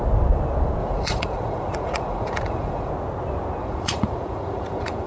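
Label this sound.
suppressed rifle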